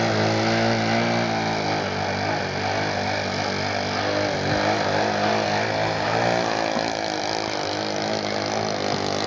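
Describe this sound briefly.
Radio-controlled aerobatic model airplane's engine running, its pitch rising and falling with the throttle as it flies.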